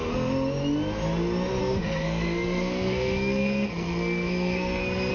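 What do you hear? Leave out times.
Porsche 911 GT3 Cup race car's flat-six engine heard from inside the cockpit under hard acceleration.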